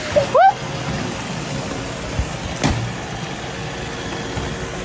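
Robot vacuums running, a steady mechanical whir with a held tone that stops about half a second in. A short rising squeal is the loudest sound, just after it, and two sharp clicks come, one before the squeal and one about two and a half seconds in.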